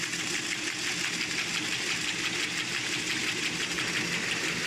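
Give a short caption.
Automatic paper straw wrapping machine running: a steady, rapid mechanical clatter over a motor hum.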